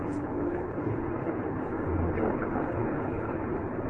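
Steady low background hum, with a few faint soft ticks.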